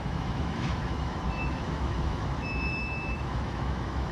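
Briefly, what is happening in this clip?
CSX diesel-electric freight locomotives running with a steady low rumble.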